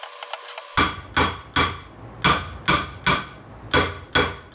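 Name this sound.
hammer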